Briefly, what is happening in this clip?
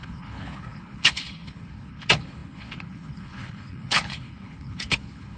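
Hand digging in hard clay and rocky ground with a steel digging bar and a manual post hole digger.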